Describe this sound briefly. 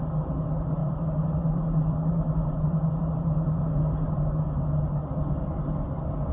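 Freight train of tank cars rolling past, with a steady low hum from the distant EMD SD60 diesel locomotives pulling under throttle to get the train underway.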